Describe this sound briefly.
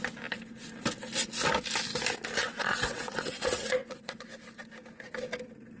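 Clear plastic blister packaging crinkling and crackling as a small die-cast toy car is worked out of it.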